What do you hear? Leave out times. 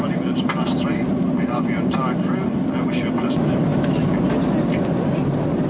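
Steady cabin noise of a Boeing 767-300ER airliner in cruise, the hum of engines and airflow heard from inside the passenger cabin.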